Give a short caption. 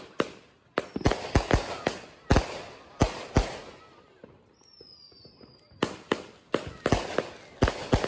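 Consumer aerial fireworks going off.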